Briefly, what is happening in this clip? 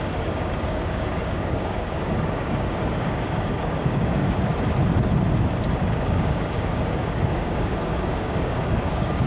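Road traffic noise.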